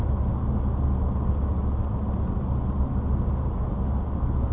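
Steady low road and engine noise inside a cargo van's cabin, cruising at highway speed.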